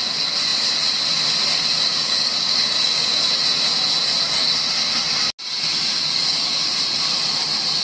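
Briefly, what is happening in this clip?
Large sawmill band saw running.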